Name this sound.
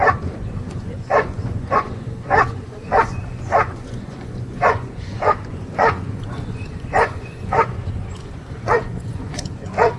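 dog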